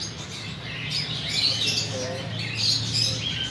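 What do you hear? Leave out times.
Many caged small parrots, budgerigars among them, chirping and squawking all together in a continuous busy chatter of short, high calls.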